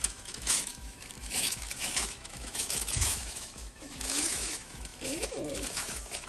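Christmas wrapping paper crinkling and tearing as a present is ripped open by hand, with a few brief wordless vocal sounds a few seconds in.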